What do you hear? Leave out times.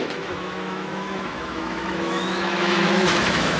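Ford Fiesta R5 rally car's turbocharged four-cylinder engine at full throttle.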